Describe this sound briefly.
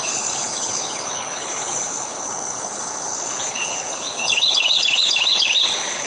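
Insects trilling steadily and high-pitched.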